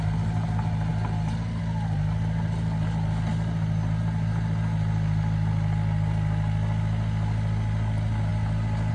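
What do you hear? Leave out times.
Small crawler bulldozer's diesel engine running steadily under load as the dozer pushes and spreads dirt with its blade.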